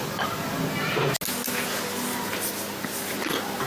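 A few faint, scattered metallic clicks of a ratchet wrench and tool on the cylinder barrel bolts as they are lightly snugged down by hand.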